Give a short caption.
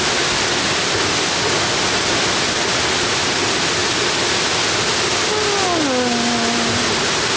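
Waterfall: a steady, even rush of falling water with no rise or fall.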